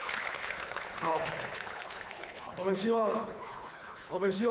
Student activism, Rock Band songs for the student activism, Students and the public to participate live recordings, People and students occupied the Legislative Yuan
Zoom H6+ Rode NT4